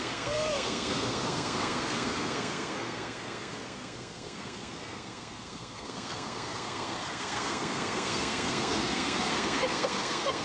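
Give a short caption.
Ocean surf washing on a beach, with steady wind buffeting the microphone.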